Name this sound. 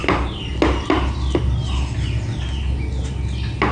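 spoon and bowl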